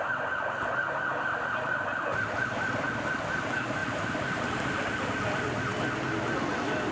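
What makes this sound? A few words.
siren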